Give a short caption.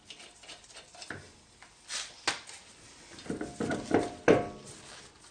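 Metallic clinks and knocks as a wheel is hung on the hub and its lug nuts are started.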